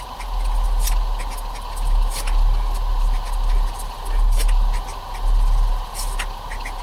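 Posca paint pen marking on copy paper: short taps and light scratches of the tip, scattered through, over a low hum that swells and fades.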